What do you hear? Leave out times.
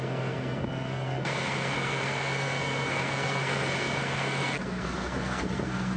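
Motorboat engine running steadily while towing, under wind and water noise.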